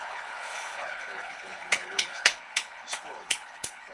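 A quick, uneven run of about eight sharp hand claps in the second half, after a faint voice.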